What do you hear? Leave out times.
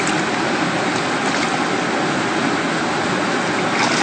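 Steady rush of river water.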